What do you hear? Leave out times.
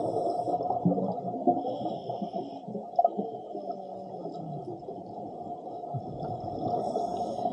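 Underwater ambience picked up by a submerged camera: a steady muffled rumble.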